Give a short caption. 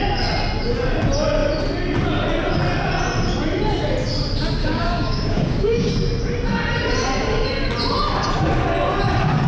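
Basketball game in a large gym with a hardwood floor: a ball bouncing and players moving on the court, under indistinct chatter and calls from players and spectators, all echoing in the hall.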